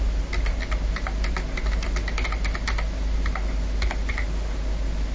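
Typing on a computer keyboard: a quick, irregular run of keystrokes that stops about four and a half seconds in, over a steady low hum.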